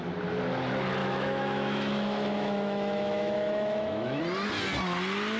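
A high-performance car engine pulls hard, its pitch climbing steadily. In the last two seconds it is revved sharply up and down twice.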